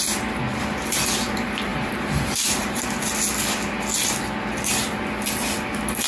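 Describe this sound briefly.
Elephant ear leaf stalks being peeled by hand.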